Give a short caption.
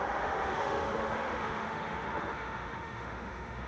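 Ferrari 812 Superfast's V12 engine accelerating, its pitch rising as it approaches.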